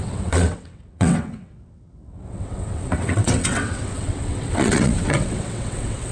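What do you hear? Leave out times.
Hammer blows on the thin sheet-steel outer jacket of a tank-style water heater as it is chiseled open.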